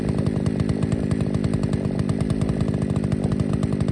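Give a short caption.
Ported Husqvarna 288XP chainsaw running steadily at full throttle on an Alaskan chainsaw mill, ripping through a white oak log.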